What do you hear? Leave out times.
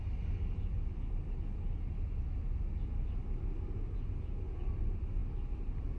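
Steady low rumble of wind buffeting the microphone.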